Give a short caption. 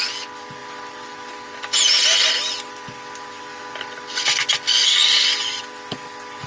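Cordless drill-driver backing screws out of the subwoofer's rear amplifier panel in three short runs, each a wavering whine.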